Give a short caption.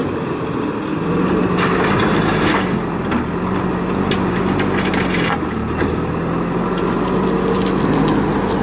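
JCB backhoe loader's diesel engine running and revving up and down as it works the hydraulics to dig and lift, with several clanks and rattles of the steel bucket and of soil and stones hitting the dump truck's bed.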